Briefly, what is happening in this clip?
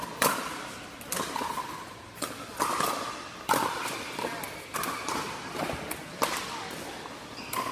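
Pickleball paddles hitting a hard plastic ball.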